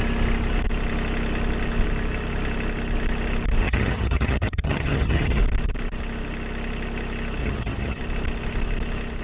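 Kubota RTV900's three-cylinder diesel engine running steadily at idle.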